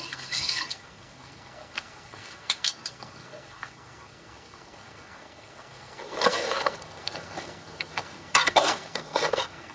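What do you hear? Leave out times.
Metal spoon stirring braised pork head and intestines in a metal pot: scattered clinks of the spoon against the pot and a few short scraping bursts.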